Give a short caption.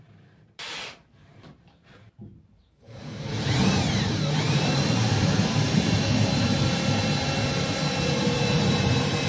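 Electric drill spinning up and boring a pilot hole through the 3/4-inch MDF top of a subwoofer box, the starting hole for a jigsaw blade. The motor whine rises as it starts.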